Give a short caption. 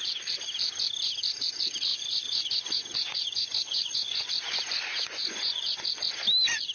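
Insects chirping in a steady, fast, even pulse throughout.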